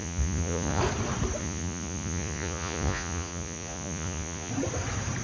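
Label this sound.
kayak paddle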